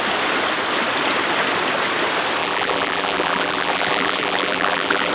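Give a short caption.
Rocky stream flowing steadily, an even rush of water over stones, with faint short high chirps here and there.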